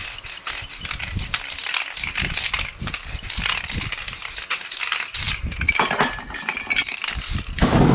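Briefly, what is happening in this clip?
Aerosol spray paint can in use.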